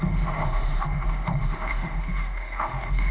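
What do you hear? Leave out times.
Six-person outrigger canoe under way at racing pace: steady rush of water and spray along the hull and outrigger float, with low wind rumble on the microphone and a few sharp knocks.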